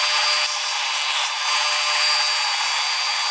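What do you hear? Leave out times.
Benchtop oscillating edge belt sander running steadily, with a constant high whine, while the corners of a wooden board are sanded against the abrasive belt.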